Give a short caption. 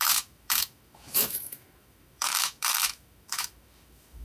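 Small metal charms rattling and clinking as a hand rummages through them.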